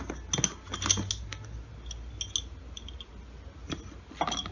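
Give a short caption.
Wooden lace bobbins clicking against one another in irregular clusters as pairs are crossed and twisted in bobbin lace making.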